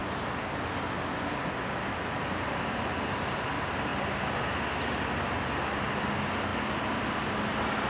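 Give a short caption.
Steady rushing outdoor background noise that grows slightly louder.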